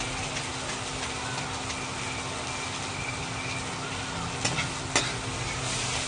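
Chopped onion, tomato and chilli sizzling in hot oil in a metal kadai while a steel spatula stirs them, with two sharp clicks of the spatula against the pan about four and a half seconds in. A faint steady hum runs underneath, and the sizzle grows a little louder near the end.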